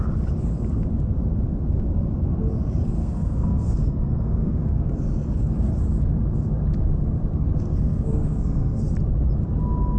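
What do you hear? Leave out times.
Steady low rumble of wind buffeting the microphone in open water.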